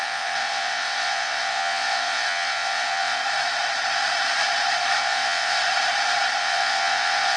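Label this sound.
motorcycle engine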